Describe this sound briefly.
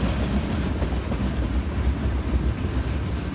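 Freight train of tank cars and covered hopper cars rolling past at close range: a steady loud rumble of steel wheels on rail, with a thin steady high tone over it.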